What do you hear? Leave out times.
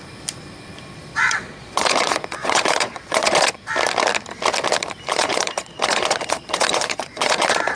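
Plastic pencil box rattling as it is shaken by hand, its contents clattering inside.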